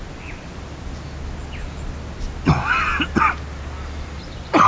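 Two short, loud, harsh voiced calls, one about halfway in and a louder one near the end, each breaking into two parts, over faint outdoor background hiss.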